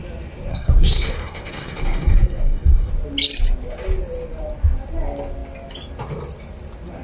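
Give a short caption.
Canary nestlings begging.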